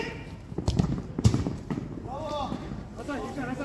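A football kicked on artificial turf: two sharp thuds in the first second and a half, with players shouting between and after them.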